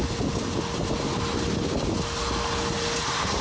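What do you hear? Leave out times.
Steady loud rumble of airport ramp noise from running jet aircraft engines and ground equipment.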